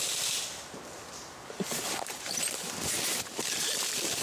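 Footsteps and rustling through dry leaf litter and undergrowth as a person moves through woodland, louder and denser from about three seconds in.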